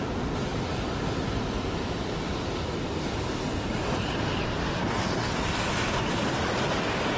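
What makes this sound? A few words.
ocean waves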